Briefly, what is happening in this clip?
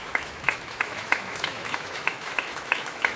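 An audience applauding.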